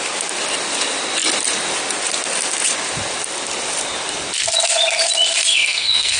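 Dry, dead plant stems crackling and rustling as a hand grips and pulls at them, with sharp snaps among the rustle. A bird chirps a few times near the end.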